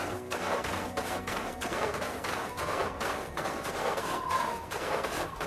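Battle ambience of distant gunfire: many rifle and machine-gun shots overlapping, several a second, with no let-up.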